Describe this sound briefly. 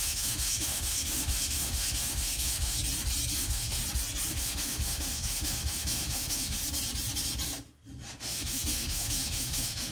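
Deba knife blade scraped rapidly back and forth on a wet Shapton Kuromaku #240 coarse whetstone, grinding chips out of the edge.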